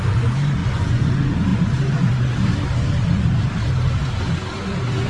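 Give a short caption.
Small petrol lawn mower engine running steadily, its pitch wavering slightly as it works through grass.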